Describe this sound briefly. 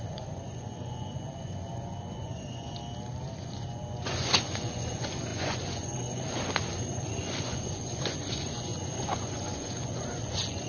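Steady high-pitched drone of insects in tropical forest.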